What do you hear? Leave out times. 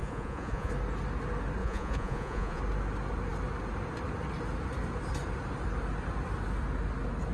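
Steady cabin noise of an Airbus A320neo in flight: an even rush of airflow and engine noise with a strong low rumble and a faint steady hum, with a few faint clicks.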